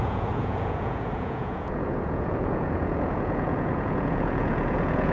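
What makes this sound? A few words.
traffic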